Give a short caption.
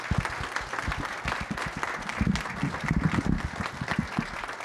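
A roomful of people applauding.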